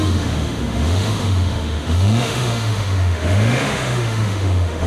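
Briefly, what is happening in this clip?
Nissan CA18i 1.8-litre single-cam four-cylinder engine of an R32 Skyline GXi starting up and running.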